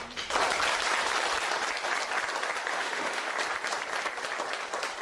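Audience applauding: clapping starts just after the opening, fills in within about half a second and holds steady.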